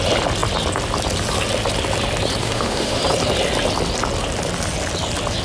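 Soy sauce cooking liquid bubbling steadily in a wok around a whole chicken, with many small pops.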